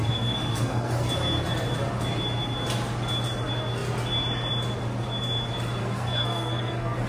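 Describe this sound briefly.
Steady low rumble aboard the Walt Disney World Railroad steam train, with occasional clicks.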